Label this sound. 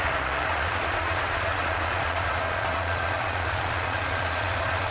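diesel locomotive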